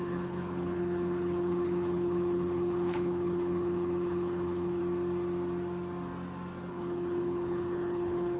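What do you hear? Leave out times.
A circle sawmill running steadily with the big circular blade spinning free, not cutting. Its power unit and blade give a constant, even hum.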